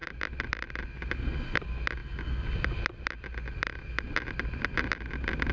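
Outboard motor running at speed on a small open skiff, a steady low rumble with a faint steady whine, broken by many sharp, irregular knocks several times a second.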